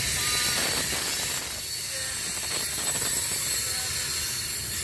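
Loaded coal hopper cars rolling past on the rails: a steady rumble and rattle of steel wheels over the track, with a few brief pitched tones now and then.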